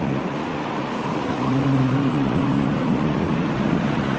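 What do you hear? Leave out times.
Road traffic on a busy multi-lane street heard from a moving bicycle, with wind rushing over the microphone.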